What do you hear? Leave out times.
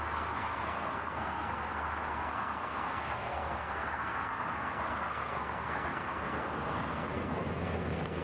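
Airliner engines running at taxi power, from a Delta Airbus A330 twin-jet and an ATR 72 turboprop: a steady rushing noise that slowly swells and eases.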